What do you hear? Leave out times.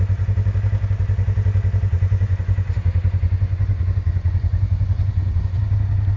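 2020 Polaris RZR XP 4 1000 side-by-side's 999 cc parallel-twin engine idling steadily with an even, fast exhaust pulse.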